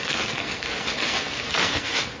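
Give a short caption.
Clear plastic packaging bag crinkling and rustling as it is handled and pulled open, in uneven bursts.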